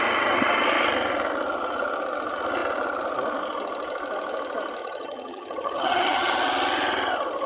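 Small motorcycle engine running as it rides slowly over a sandy track. It eases off for a stretch past the middle and picks up again about five and a half seconds in.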